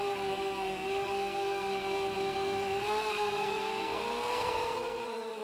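Brushless motors and propellers of a small FPV tricopter, heard from its onboard camera: a loud, steady high whine. About four seconds in, as it banks through a turn, the pitch rises, then settles back to its cruising tone.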